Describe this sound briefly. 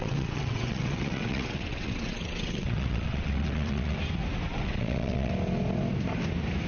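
Street traffic made up mostly of small motorcycle and scooter engines passing close by, running steadily.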